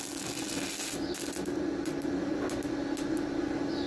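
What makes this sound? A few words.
carbon arc welding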